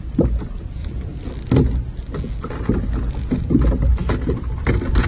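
Small waves slapping and splashing irregularly against a fishing kayak's hull, over a steady low rumble of wind on the microphone.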